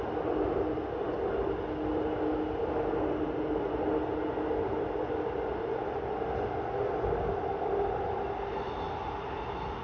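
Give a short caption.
Airport Railroad (AREX) all-stop electric train running, heard from inside the carriage through a tunnel.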